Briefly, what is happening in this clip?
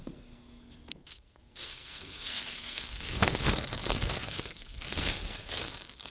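Cloth rustling and rubbing right against the microphone, after a few scattered knocks.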